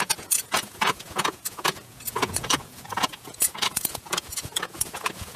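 Steel shelf-bracket hooks being slotted into slotted steel wall-rail uprights. Each hook drops into its slots with an irregular run of sharp metallic clicks and clinks.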